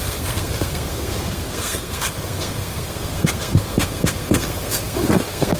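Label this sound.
night light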